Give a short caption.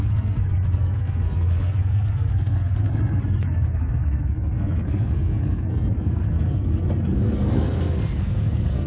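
Can-Am Outlander ATV engine running at low trail speed, a steady low engine note throughout.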